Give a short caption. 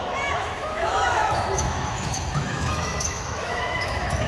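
Basketball dribbled and bouncing on a hardwood gym floor during live play, with players and spectators calling out in a large gym.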